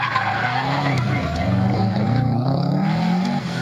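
Rally course car, a blue Subaru Impreza, passing close with its engine revving up and down. Its warning siren sounds over the engine in quick rising sweeps and fades out about two and a half seconds in.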